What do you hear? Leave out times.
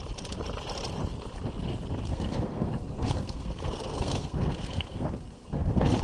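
Wind rumbling on the microphone of an action camera worn by a rider descending a dirt downhill mountain-bike trail, mixed with the bike's tyre noise and rattle; the rumble surges and fades with speed and bumps.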